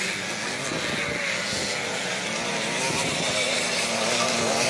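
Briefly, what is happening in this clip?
Classic motocross bike engines racing around a dirt track, several at once. Their pitch rises and falls over and over as the riders open and close the throttle.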